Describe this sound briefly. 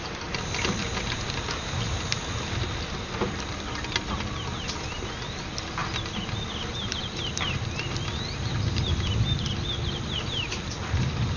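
Steady rain pattering on window glass.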